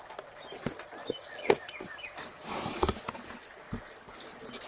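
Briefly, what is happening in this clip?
A long cardboard shipping box being opened by hand.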